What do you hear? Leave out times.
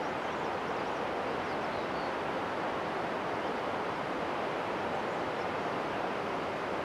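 Steady outdoor background hiss: an even rushing noise that does not change, with no distinct events standing out.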